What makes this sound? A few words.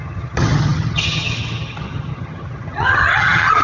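volleyball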